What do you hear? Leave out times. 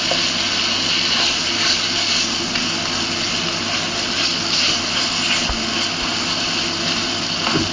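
Tomato paste and chopped garlic sizzling in hot oil in a frying pan, with a wooden spoon scraping and stirring against the pan and light crackles throughout.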